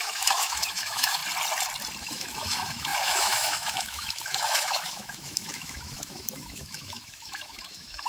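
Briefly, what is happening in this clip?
Shallow canal water splashing in irregular bursts, with trickling and dripping in between, as it is stirred by someone wading in it.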